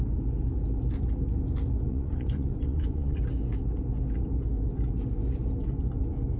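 Steady low hum of a vehicle running, heard inside its cabin, with faint scattered clicks of chewing.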